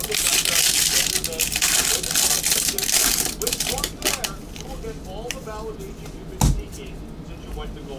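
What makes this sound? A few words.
card pack wrapper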